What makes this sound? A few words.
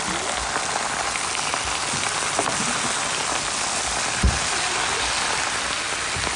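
frying food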